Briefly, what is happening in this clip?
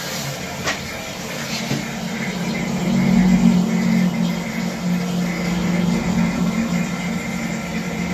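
Low-level Neon plastic toilet cistern refilling.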